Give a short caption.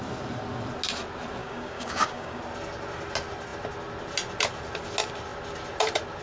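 Irregular sharp clicks and taps, about twenty, from hands and small tools working on a walnut-and-aluminum control panel, over a steady background hum.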